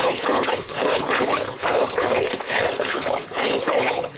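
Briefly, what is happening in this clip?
Hand milking of a cow into a steel bucket: milk squirting from the teats in a quick, steady rhythm of jets.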